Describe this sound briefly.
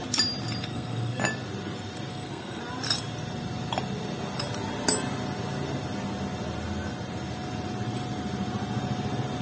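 Metal motorcycle clutch parts clinking as they are handled and set down.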